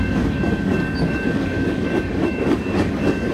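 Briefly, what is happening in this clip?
Freight cars, covered hoppers and tank cars, rolling past close by with a continuous rumble and wheel clatter on the rails.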